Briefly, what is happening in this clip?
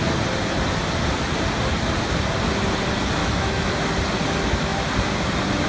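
Large waterfall.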